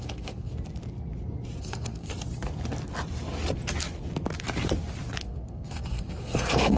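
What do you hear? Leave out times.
Vinyl LP jackets in clear plastic outer sleeves being flipped through by hand in a record bin: irregular crinkling of the plastic and soft knocks as the records fall against each other.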